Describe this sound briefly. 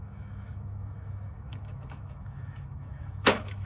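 Needle-nose pliers working the wire spade connectors off the terminals of an air conditioner's dual run capacitor.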